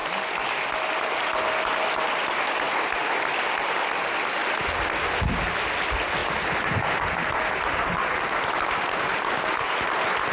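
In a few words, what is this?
applause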